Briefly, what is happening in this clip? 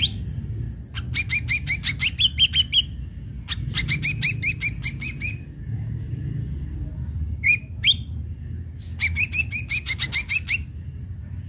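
Ashy drongo singing in bursts of rapid chattering trills and clear whistled notes, with short pauses between phrases.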